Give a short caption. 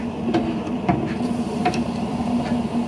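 Wire fry baskets of a Cajun Fryer deep fryer clinking as cornmeal-coated catfish fillets are lowered into hot peanut oil.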